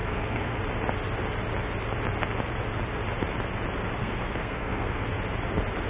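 Steady hiss and low hum of an old optical film soundtrack, with a few faint scattered clicks of crackle.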